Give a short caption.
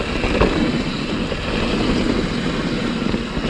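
Mountain bike riding down a dirt trail, heard close up from the rider's camera: a steady rush of tire and wind noise with frequent knocks and rattles as the bike runs over bumps.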